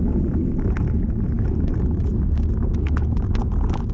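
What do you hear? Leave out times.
Mountain bike on a fast descent over rough ground: a steady rumble of wind on the camera microphone and tyres on the trail.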